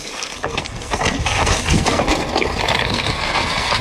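Mountain bike descending a loose rocky trail: tyres crunching over slate and gravel, with many irregular clattering knocks from the bike rattling over the rocks.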